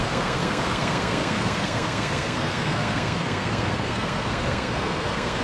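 Mountain stream rushing and splashing over boulders in small cascades close by: a loud, steady rush of water.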